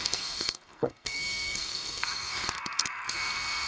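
Drill press running as its bit bores mortise holes in oak, a steady high-pitched whir. It cuts off abruptly about three quarters of a second in and starts again half a second later. A lower, rougher cutting noise joins about halfway through.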